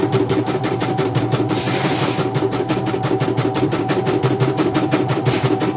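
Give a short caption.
CNY portable embroidery machine stitching a design: the needle bar runs at a fast, even tick-tick rhythm over the hum of its motor, steady throughout.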